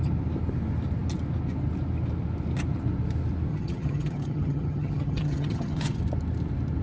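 Steady low hum inside a car, with faint scattered clicks from biting into and chewing a sub sandwich.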